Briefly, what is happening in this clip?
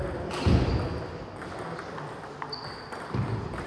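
Table tennis balls clicking off bats and tables in a large gym hall: scattered quick ticks, some with a short high ping, with a few louder dull thuds among them.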